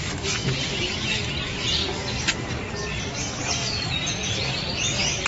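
Small birds chirping in the background over a steady low rumble, with a few soft, sharp clicks scattered through.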